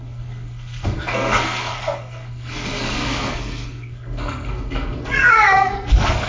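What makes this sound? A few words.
cat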